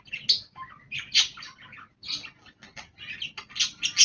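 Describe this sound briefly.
Budgerigars chirping and chattering in quick high bursts.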